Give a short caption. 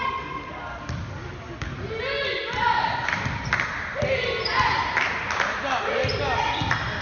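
A basketball bouncing and dribbling on a hardwood gym floor amid the chatter and shouts of players and spectators, echoing in a large hall.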